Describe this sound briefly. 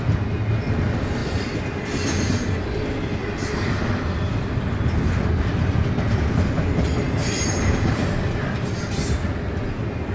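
Double-stack intermodal freight cars rolling past close by, wheels clattering over the rail with some squealing on the curving shoofly track.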